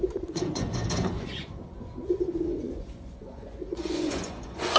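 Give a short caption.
Domestic pigeons cooing over and over, with small cage birds chirping high above them for long stretches and occasional wing flaps.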